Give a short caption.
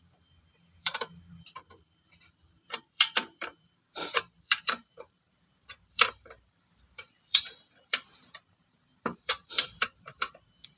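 Metal clicks and clinks of a hand wrench and socket on the cylinder head nuts of a Yamaha Mio scooter engine as the head is bolted down. The clicks come irregularly.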